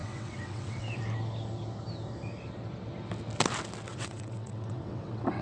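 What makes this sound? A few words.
bird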